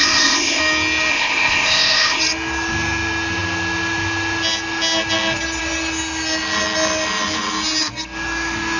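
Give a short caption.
Handheld rotary tool with a small cutoff disc running at high speed and cutting a notch into the edge of a door frame, a steady whine.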